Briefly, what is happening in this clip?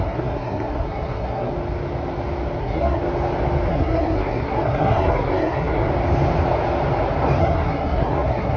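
Running noise of a Kawasaki & CRRC Sifang CT251 metro train, heard inside the passenger car: a steady rumble of wheels on rail.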